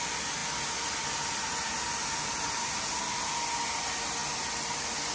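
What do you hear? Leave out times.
Carpet-cleaning extraction wand spraying hot water and sucking it back up through the carpet: a steady strong hiss of vacuum airflow with a faint steady whistle.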